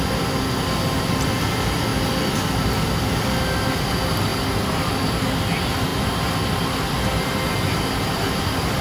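Steady low rumble and hum of shipboard machinery and ventilation, even in level, with a few faint steady tones above it.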